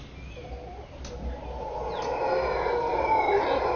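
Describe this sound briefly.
A troop of mantled howler monkeys howling in deep, rasping choruses.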